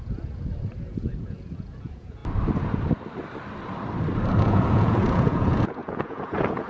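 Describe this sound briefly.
Wind buffeting the microphone as a low rumble.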